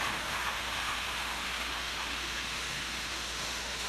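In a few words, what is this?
model train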